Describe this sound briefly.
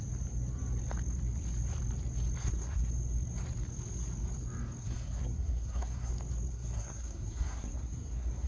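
Crickets trilling steadily in a high, even pulse over a low hum.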